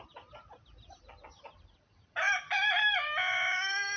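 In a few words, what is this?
bird chicks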